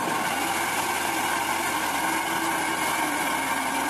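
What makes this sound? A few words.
truck engine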